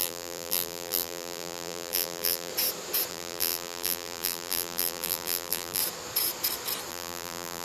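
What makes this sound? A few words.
spray paint can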